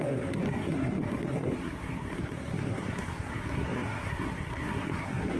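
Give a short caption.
Wind buffeting the microphone.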